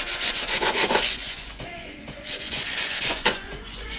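A knife blade scraping and shaving a block of Oasis floral foam into shape, in quick repeated strokes, with a few sharper single scrapes later on.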